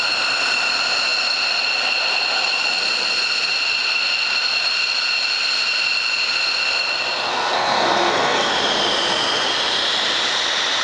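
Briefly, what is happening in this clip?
McDonnell Douglas F-15C Eagle's twin Pratt & Whitney F100 turbofan engines running at taxi power: a loud, steady, high-pitched jet whine.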